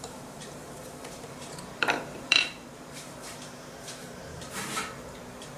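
Kitchen utensils clinking against a metal plate: two sharp clinks about half a second apart a couple of seconds in, the second with a short high metallic ring, then a softer knock about five seconds in, over a faint steady hum.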